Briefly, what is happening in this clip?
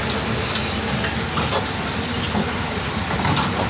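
Hyundai -9 series crawler excavator's diesel engine running steadily under hydraulic load while it digs a trench.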